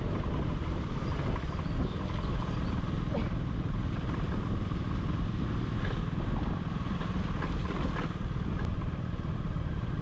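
Motorcycle running, heard as a loud, steady low rumble.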